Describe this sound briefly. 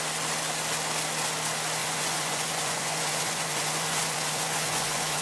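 Machinery running steadily: a low hum held under an even hiss.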